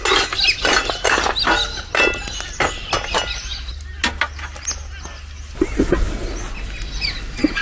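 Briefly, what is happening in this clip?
Folding shovel scraping and digging through charcoal embers in a steel fire-pit bowl.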